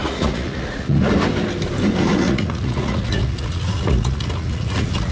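A coil spring being hooked into a loader wagon's knife bank by a gloved hand: scattered small metallic clicks and rustling of cut grass. A steady low hum comes in about a second in.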